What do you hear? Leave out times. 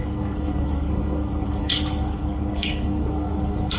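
Spoon and chopsticks clinking against metal and ceramic bowls during a meal.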